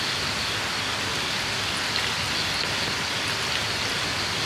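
Water pouring steadily from a bottle into a protein-shake shaker bottle, a continuous splashing rush.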